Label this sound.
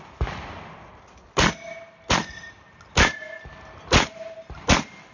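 shotgun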